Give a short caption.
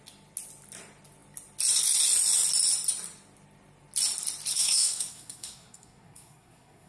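Glass marbles clattering against each other and the glass bowl in three bursts as the slime is pressed onto them. The first burst is the longest and trails off; the other two are shorter and come close together later on.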